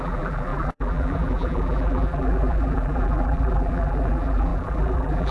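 Car engine idling, a steady low rumble. It cuts out completely for an instant about half a second in.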